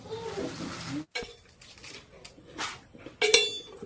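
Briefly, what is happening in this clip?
A large metal tin tilted over a steel bowl.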